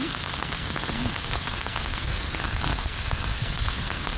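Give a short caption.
Steady rain falling, with scattered close drops ticking sharply.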